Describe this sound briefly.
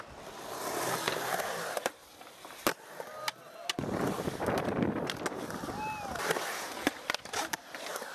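Skateboard wheels rolling over a concrete bowl, with sharp clacks of the board hitting the concrete between stretches of rolling.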